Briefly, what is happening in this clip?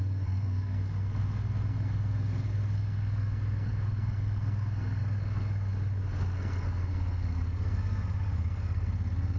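Moto Guzzi Griso 8V SE's air-cooled V-twin engine, heard from onboard, running steadily at low revs.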